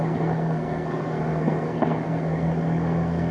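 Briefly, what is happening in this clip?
Snowmobile engine running at a steady cruising speed, with a constant drone and scattered light ticks and knocks from the ride over packed snow.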